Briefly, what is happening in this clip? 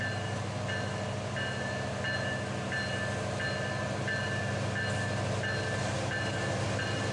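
Diesel locomotives at the head of a loaded BNSF coal train approach, their engine drone steadily growing louder as the train picks up speed.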